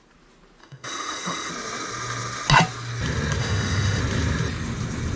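A benchtop milling machine switched on with a loud click about halfway through, then its motor running with a steady low hum.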